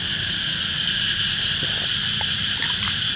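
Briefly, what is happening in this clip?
Steady, unbroken chorus of calling insects and frogs.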